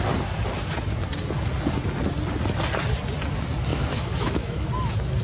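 Steady low rumble of wind on the microphone, with faint scattered clicks and one brief squeak a little past four and a half seconds in.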